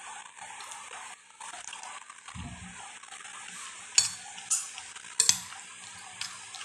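Metal spoon scraping and clinking against a glass plate while scooping food, with several sharp clinks between about three and a half and five and a half seconds in. A dull low thump about two and a half seconds in.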